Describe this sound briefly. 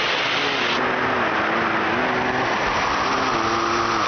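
Loud, steady roar of rushing water from a waterfall.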